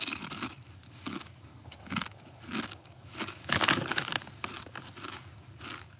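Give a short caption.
Kettle Brand pepperoncini potato chips crunching as a person chews them, mouthful after mouthful, with a few louder crunches where fresh chips are bitten.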